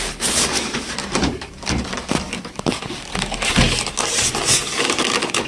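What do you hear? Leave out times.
Plastic bag around a boxed studio monitor crinkling while polystyrene foam end caps rub and scrape against the cardboard box, in irregular rustles.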